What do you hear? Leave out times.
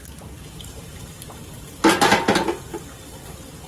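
A few scattered metal knocks while pieces are worked in the open crucible.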